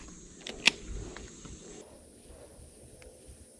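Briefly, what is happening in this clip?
Mostly near silence outdoors.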